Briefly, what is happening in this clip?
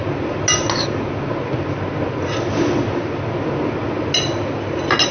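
A spoon stirs and folds flour gently into thick brownie batter in a plastic bowl, making a steady soft stirring sound.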